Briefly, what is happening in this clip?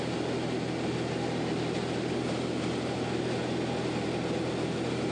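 Light aircraft's engine and propeller droning steadily in cruise, heard from inside the cockpit together with the rush of the airflow.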